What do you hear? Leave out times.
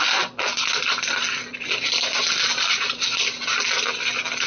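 White 260 latex modelling balloon being twisted and worked by hand: a run of short scratchy strokes of latex rubbing against latex and fingers.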